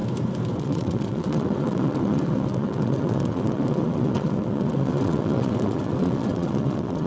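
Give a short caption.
Rain pattering steadily, with many sharp drop hits.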